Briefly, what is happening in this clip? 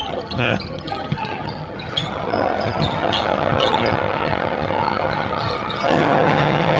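Basketball arena during play: ball bounces over a low crowd murmur.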